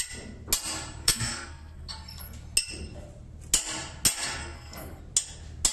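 Steel spanners clinking and knocking against nuts and the casing of a marine turbocharger's bearing housing as it is assembled: about a dozen irregular sharp metallic strikes. A steady low hum runs underneath.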